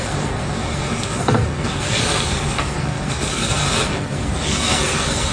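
Hand sweeping chopped broccoli across a bamboo cutting board and into a pot: a soft rubbing and scraping, with a few light knocks, over a steady low hum.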